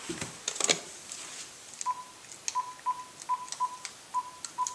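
Keypad of a Uniden cordless phone handset being dialled: the buttons are pressed one after another, each press giving a click and a short single-pitched beep, about eight beeps in the last three seconds. A few handling knocks come in the first second as the handset is picked up.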